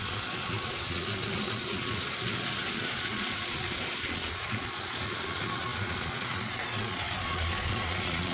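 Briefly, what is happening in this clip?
A motorized Lego train running steadily around a plastic track: a continuous whir from its small electric motor and wheels.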